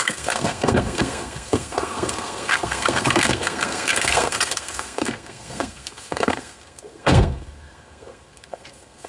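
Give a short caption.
Objects handled inside a car.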